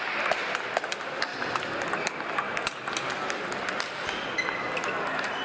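Table tennis balls clicking irregularly off bats and tables from several matches at once, over a steady hum of hall noise and voices.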